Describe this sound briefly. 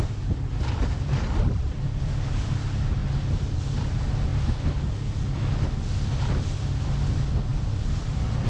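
Wind rumbling on the microphone over the steady running of the boat's Suzuki 50 HP four-stroke outboard, with irregular slaps as the small hull hits the chop.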